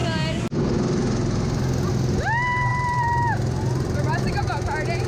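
Go-kart's small engine running steadily at a constant drone. A rider's high whoop, held level for about a second, sounds about two and a half seconds in, with bits of voice after it.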